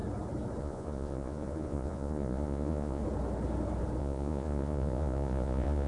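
Steady, low-pitched engine and road noise inside a moving vehicle's cab while driving at road speed.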